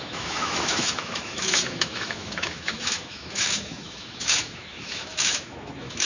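Footsteps, a short crunching step roughly every second, with faint bird chirps.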